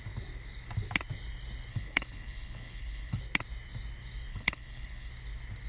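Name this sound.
mouse click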